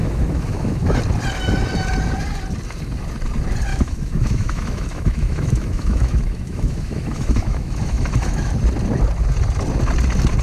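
Wind buffeting a helmet or chest-mounted action-camera microphone on a fast downhill mountain-bike descent, with the bike rattling and knocking over the rough trail. About a second in there is a brief high whine.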